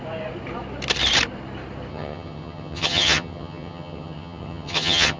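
A short, noisy burst repeats at an even pace about every two seconds, three times, each lasting under half a second, over a quiet steady background.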